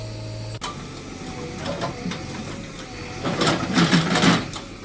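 Field sound of a JCB backhoe loader's diesel engine running while its arm demolishes a small building, with voices of people nearby about three seconds in.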